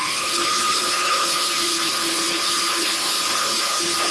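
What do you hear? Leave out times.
Angle grinder with a sanding disc running at a steady high whine while sanding a wooden tabletop.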